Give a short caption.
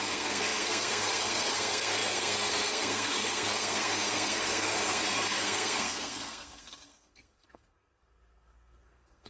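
Countertop blender motor running steadily at speed, blending a thick beetroot, banana and pineapple smoothie to work out the lumps.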